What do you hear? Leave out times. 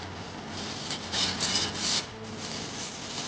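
Metal ladle stirring and scraping against the bottom and sides of an aluminium saucepan of watery jelly mix.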